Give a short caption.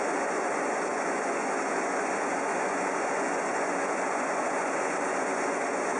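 Ship's engine-room marine diesel engines and their turbochargers running, a loud, steady machinery noise that does not change.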